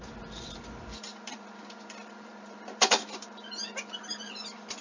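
Cordless drill and metal trim of a built-in wall microwave being worked on: a sharp double knock about three seconds in, then about a second of high chirping squeaks.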